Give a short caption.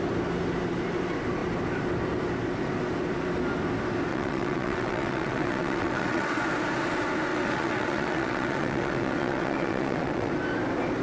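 Seoul Subway Line 5 train heard from inside the car while running between stations in the tunnel: a steady, loud rumble of wheels on rail and traction motors.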